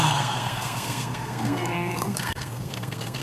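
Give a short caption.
A person's breathy, voiced sigh trailing off and falling in pitch.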